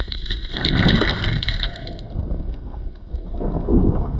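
Muffled water sloshing and rushing, recorded underwater through a GoPro's housing while snorkelling near the surface. It surges louder about a second in and again near the end, and rapid crackling clicks fill the first two seconds.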